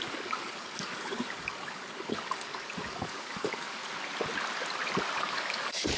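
A small forest creek running steadily, with scattered footsteps on a gravel trail. The water sound grows louder near the end.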